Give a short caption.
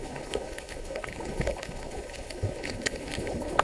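Muffled underwater sound picked up by an action camera below the surface: a steady water rush with scattered short low thumps and faint clicks.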